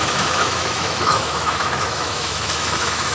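Heavy diesel machinery running steadily: an excavator working over a dump truck with truck engines idling, a low rumble with a steady high hum and a couple of light knocks.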